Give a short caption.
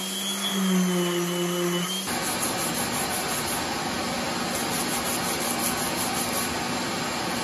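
Random orbit sander with a dust-extraction hose running on white oak coasters: the final sanding after the grain was raised with water.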